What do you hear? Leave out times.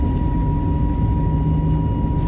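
Airbus A321neo's turbofan engines spooling up to takeoff thrust, heard from inside the cabin.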